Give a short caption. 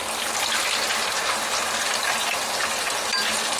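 Mutton chops shallow-frying in hot mustard oil in a kadhai: a steady sizzle with scattered sharp pops and clicks, and the spatula scraping as the chops are turned over.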